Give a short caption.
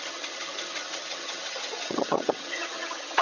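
Small knocks and clicks from handling a wooden tray assembly and turning a metal eye bolt into its top.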